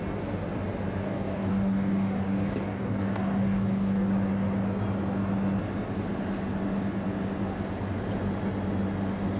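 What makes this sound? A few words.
machinery hum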